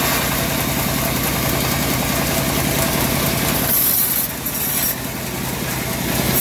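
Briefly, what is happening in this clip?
Homemade vertical bandsaw mill sawing a dry teak log lengthwise: the band blade running through the wood over the steady drone of the machine. The sound changes a few times as one cut ends and the log is drawn back and fed through again.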